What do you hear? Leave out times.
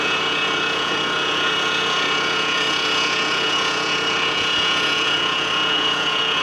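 Heavy earthmoving machinery running steadily.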